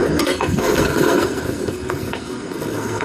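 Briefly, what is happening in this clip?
Light handling clicks and knocks of a wooden stop block on a wooden crosscut sled.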